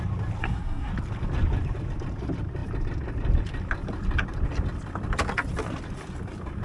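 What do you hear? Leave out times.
A steady low outdoor rumble.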